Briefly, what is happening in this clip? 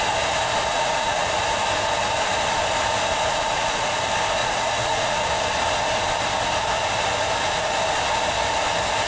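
Handheld hair dryer running steadily: a constant rush of air with a steady hum, drying freshly applied liquid latex on a mask.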